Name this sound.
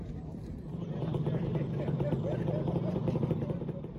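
scooter engine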